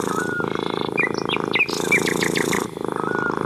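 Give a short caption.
Domestic cat purring steadily.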